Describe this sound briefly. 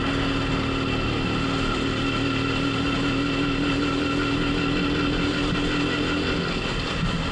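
Dafra Super 50cc motorcycle engine running on the road at a steady pace, its pitch holding level for stretches and breaking off briefly a few times before picking up again.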